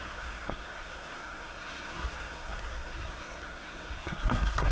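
River water rushing over a shallow rocky riffle and past a kayak's hull, a steady wash. Near the end, a few sharp splashes or knocks come in, louder than the flow.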